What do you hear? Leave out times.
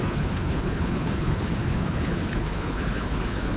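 Steady wind rushing over the microphone, a low rumbling noise, with the sound of open water beneath it.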